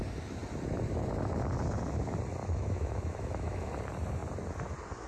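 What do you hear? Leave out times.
Uneven low rumble of a heavy vehicle engine.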